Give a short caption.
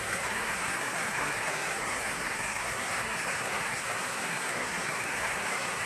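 River in flood rushing in rapids over and around rocks: a steady, unbroken rush of fast-moving muddy water.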